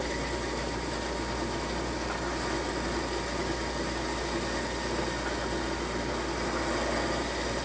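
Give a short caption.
Belt-driven metal lathe running while a boring bar, fed by hand on the compound, cuts a tapered bevel inside the bore of a metal workpiece.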